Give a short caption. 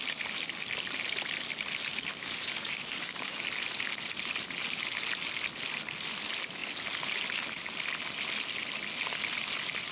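Chicken pieces frying in oil in a pan.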